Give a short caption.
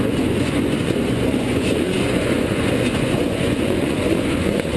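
Many off-road dirt bike engines running together in a pack, idling and blipping their throttles.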